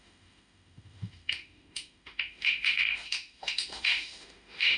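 A quick string of short, sharp clicking and smacking sounds, about a dozen over three seconds, starting about one and a half seconds in.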